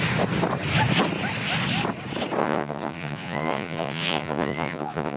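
Jet blast from an MD-80's Pratt & Whitney JT8D engines at takeoff power: a heavy rush of wind buffeting the microphone, with the engines' roar underneath. Over the second half, people shout and whoop as the blast hits them.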